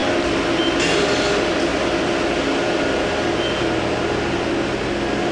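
1990 Mori Seiki SL-15MC CNC turning center running: a steady mechanical hum made of several held tones, with a short hiss about a second in.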